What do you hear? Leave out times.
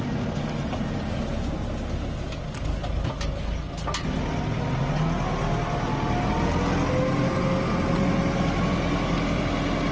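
Fendt 312 Vario tractor's diesel engine running under front-loader grapple work, its pitch rising and falling as the engine speed changes.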